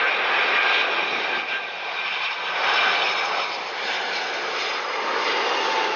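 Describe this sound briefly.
Jet engines of an Airbus wide-body freighter on final approach, a loud rush of engine noise with whining tones that slowly fall in pitch as it passes.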